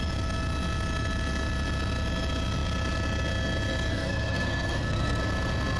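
Helicopter in flight heard from inside its cabin: a loud, steady deep rumble of rotor and engine, with several steady high whining tones over it.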